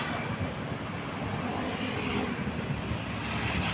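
Steady road traffic noise with wind rumble on the microphone, heard from a moving bicycle. A brief high hiss comes in near the end.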